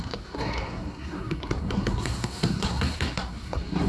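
A domestic cat purring faintly, with a scatter of light clicks in the second half.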